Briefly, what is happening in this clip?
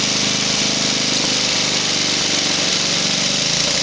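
Tecumseh HS40 4 hp single-cylinder four-stroke engine on a snowblower, running steadily.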